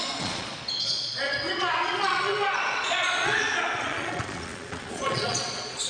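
Live basketball game sound on a gym floor: sneakers squeaking in short high squeals on the hardwood, the ball bouncing, and players calling out.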